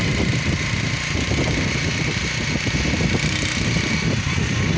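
Steady low rumble of a moving vehicle: engine and road noise, heard from on board.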